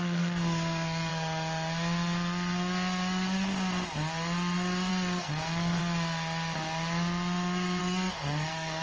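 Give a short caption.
Gasoline chainsaw cutting deep into a large trembesi log, running at high revs with its pitch repeatedly dipping and recovering as the bar loads and frees in the cut.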